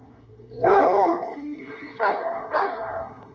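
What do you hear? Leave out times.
Dogs barking back and forth: a pet dog barking at dogs barking on a television, about five separate barks.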